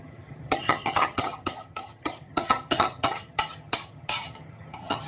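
A spoon knocking and scraping against a cooking pan in quick, uneven strokes, starting about a second in, as boiled vegetables are added and stirred into the bhaji masala.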